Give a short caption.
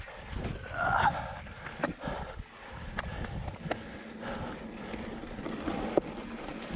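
Yeti mountain bike descending a dirt singletrack: tyres rolling over packed dirt, with the bike knocking and rattling over bumps.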